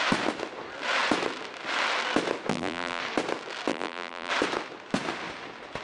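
Aerial fireworks going off: about a dozen sharp bangs from bursting shells, roughly two a second at uneven intervals, with crackling hiss from glittering effects between them.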